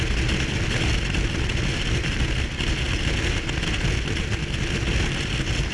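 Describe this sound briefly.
Honda Transalp XL700V's V-twin engine running steadily at motorway cruising speed, mixed with heavy wind rush.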